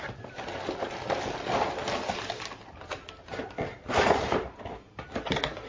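Plastic dough cans being pulled one by one out of a cardboard holder tray: cardboard scraping and rustling with light plastic knocks. The loudest scrape comes a little past the middle.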